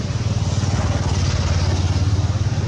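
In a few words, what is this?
vehicle engine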